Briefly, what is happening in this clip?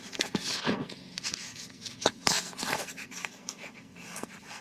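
Camera handling noise: irregular scrapes, rubs and clicks as the camera is jostled against hands and a plastic toy blaster.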